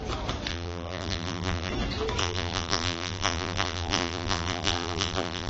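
Hands massaging an oiled head: an irregular run of light, sharp taps and clicks from fingers and palms working the scalp and around the ears, sparse at first and several a second from about two seconds in.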